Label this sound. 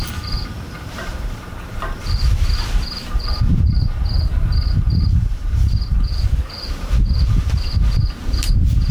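cricket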